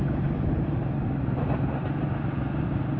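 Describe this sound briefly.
A vehicle engine idling steadily nearby, an even low-pitched drone that does not change.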